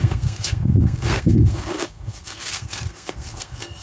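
Black weed-control fabric being gripped and pulled along a wooden bed frame: irregular rustling and crackling with a few low bumps, mostly in the first two and a half seconds, then quieter.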